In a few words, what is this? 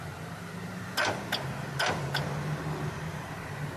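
knocks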